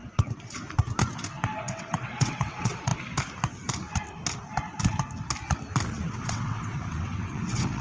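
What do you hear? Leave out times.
Football being juggled.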